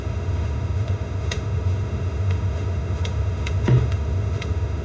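Hand screwdriver turning a small screw into a guitar top, giving scattered faint clicks. One sharp knock about four seconds in carries a short ring from the hollow body.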